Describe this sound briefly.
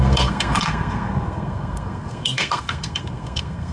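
Hand tools clicking and clinking against metal in a few short runs of sharp clicks while a 12 mm bracket bolt in the engine bay is worked loose.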